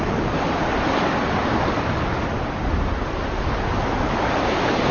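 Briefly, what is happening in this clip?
Sea surf washing and foaming over a rocky shore ledge, a steady rushing wash, with wind buffeting the microphone as a low, uneven rumble.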